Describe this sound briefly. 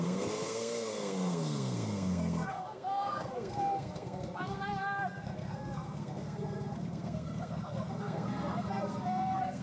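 Portable fire-sport pump engine idling steadily.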